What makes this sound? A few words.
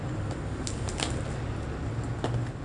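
packaging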